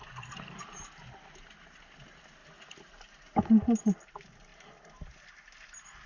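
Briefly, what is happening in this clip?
Underwater sound of a scuba diver breathing: several long bursts of exhaled bubbles rumbling and gurgling, separated by quieter stretches, with a few short knocks.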